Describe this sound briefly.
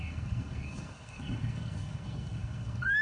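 A toddler's high-pitched happy squeals.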